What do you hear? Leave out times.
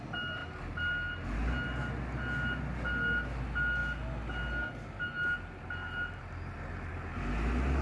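Motor grader's diesel engine running.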